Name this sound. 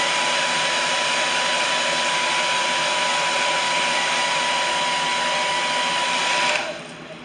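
hair dryer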